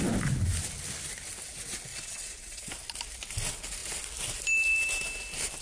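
Plastic mailer bag and bubble wrap crinkling and rustling as hands pull a box out of its packaging. A short steady high tone sounds about four and a half seconds in.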